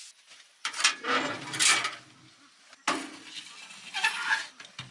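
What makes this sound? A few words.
fire shovel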